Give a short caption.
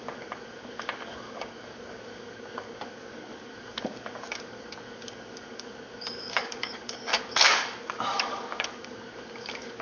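Ratchet and socket working bolts loose on a GM 3.8 L V6's valve cover and upper engine.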